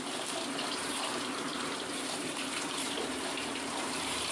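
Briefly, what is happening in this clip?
Handheld grooming-tub shower head spraying water through a dog's wet, curly coat to rinse out the shampoo: a steady hiss of running water.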